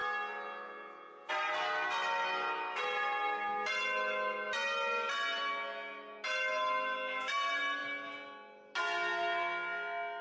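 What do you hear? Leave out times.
Church bells from an eight-bell ring in D-flat, cast by Crespi in 1951, swung on wheels and struck one at a time in a tune of about a dozen strokes.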